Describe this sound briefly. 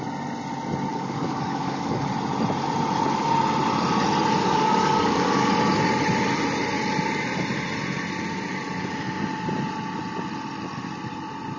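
Kubota B2741 mini tractor's three-cylinder diesel engine running steadily while pulling a seed drill through the soil.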